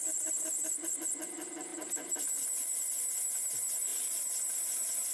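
Mini lathe running at slow speed while a thin parting blade feeds into a spinning metal ring, a steady high whine under the cut. A short spray of WD-40 goes onto the cut in the first couple of seconds.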